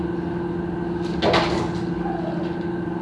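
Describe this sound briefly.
A Labrador's paws and claws knocking and scraping on a tiled floor as it pounces and scrambles, about five short knocks spread through.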